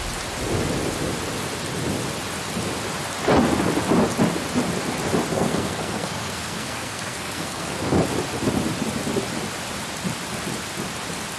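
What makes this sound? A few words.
thunderstorm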